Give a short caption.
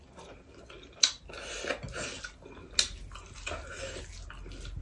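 Close-up eating sounds of a person eating rice with greens by hand: wet chewing and smacking mixed with fingers working rice on a plate, heard as a string of irregular clicks and short squelchy rustles.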